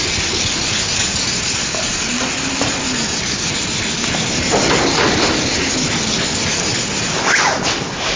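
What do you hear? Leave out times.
Sandpaper rubbed by hand over wet automotive clear coat, a steady hiss as it flattens a ridge of failed clear coat on the fender.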